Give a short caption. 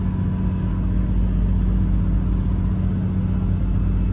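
Boat engine running steadily at cruising speed, a loud, even low hum, with water rushing and splashing along the hull.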